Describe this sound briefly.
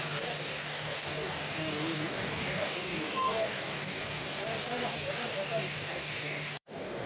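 Steady hiss and low hum of an airport terminal's indoor ambience, with faint distant voices.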